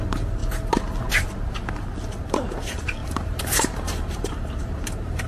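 Tennis ball struck back and forth with racquets in a rally: crisp pops about every second and a half, the nearer player's shots the loudest, over a steady low rumble.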